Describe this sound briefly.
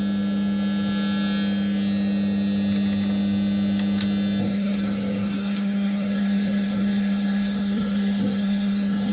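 A steady electrical hum, strongest around 200 Hz, running through a rack analog delay/flanger effects unit. Its high overtones sweep up and down in a flanging whoosh a few times as the delay-time and modulation knobs are turned, with a few faint knob clicks.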